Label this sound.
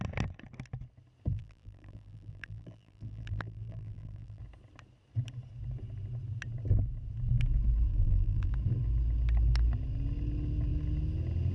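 outboard motor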